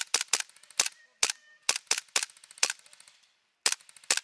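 Tokyo Marui Hi-Capa 4.3 gas blowback airsoft pistol firing about a dozen sharp single shots in quick, uneven succession. A pause of nearly a second comes before the last two shots.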